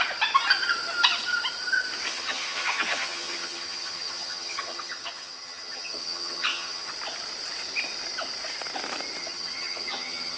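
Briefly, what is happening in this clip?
Forest ambience: a steady high insect drone with scattered clicks and crackles.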